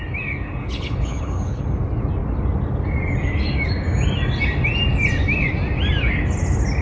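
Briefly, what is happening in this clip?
A dawn-chorus field recording played back as a sample from a Pure Data patch: many birds chirping and singing in short high phrases over a steady low background rumble.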